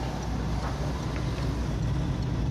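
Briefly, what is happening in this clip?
A road vehicle driving: a steady low engine and tyre rumble, with a few faint clicks.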